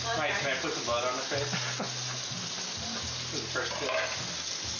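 Food frying in a hot pan: a steady sizzle, with sharp pops about two and four seconds in.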